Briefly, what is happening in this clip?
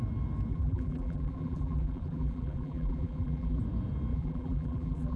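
Boeing 737 MAX 8's CFM LEAP-1B turbofan engines at climb thrust just after takeoff, heard inside the cabin: a loud, steady low rumble with a constant whine above it.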